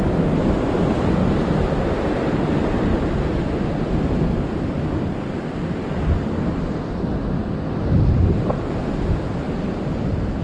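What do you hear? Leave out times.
Ocean surf surging and breaking against a lava-rock ledge, a continuous wash of water with a few louder swells, with wind buffeting the microphone.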